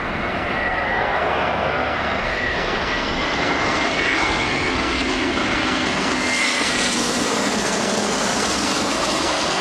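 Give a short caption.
Jet airliner passing low overhead on final approach to land, its engines a loud rushing roar with a high whine.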